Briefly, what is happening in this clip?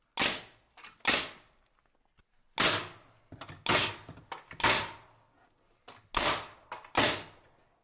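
Pneumatic framing nailer driving nails through wooden blocks into timber beams.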